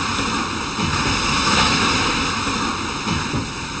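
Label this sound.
noise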